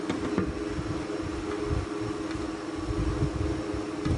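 A steady mechanical hum with a constant tone, over an uneven low rumble, with a few faint ticks.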